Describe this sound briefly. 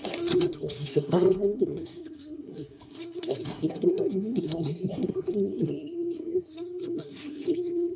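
Male pouter pigeon cooing over and over with its crop puffed: low, arching coos that repeat and overlap.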